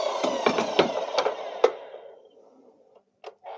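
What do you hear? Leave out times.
Evolution mitre saw winding down after a cut through oak.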